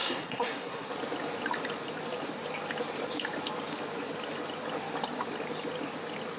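Water bubbling and trickling in a DIY Hel-X moving bed aquarium filter as the media tumbles, steady throughout with scattered small pops and ticks. A brief louder burst of bubbling comes right at the start.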